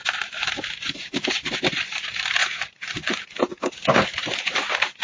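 Scissors snipping through a paper sewing pattern, with crisp paper rustling and crackling; a louder knock about four seconds in as the scissors are lifted and the paper is moved.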